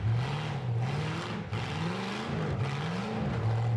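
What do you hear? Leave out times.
Off-road rock buggy engine revving hard in repeated bursts as it climbs a muddy hill.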